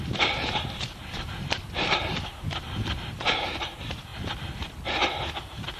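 A runner breathing hard, a loud breath about every one and a half seconds, over the quick regular thud of running footfalls.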